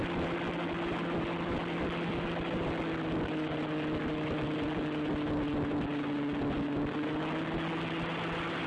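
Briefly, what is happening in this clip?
Hovercraft engine and fans running loud and steady, heard from on board. The engine pitch eases down a few times.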